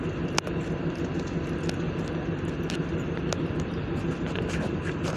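Steady low hum of a DEMU train's diesel engine idling at the platform, with a few sharp clicks over it.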